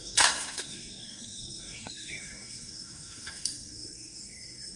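Steady high-pitched insect trilling, with a few faint bird chirps. A brief loud rustle comes about half a second in.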